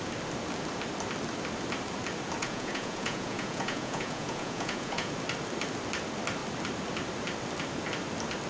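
Regular light ticking, about three ticks a second, over a steady hiss.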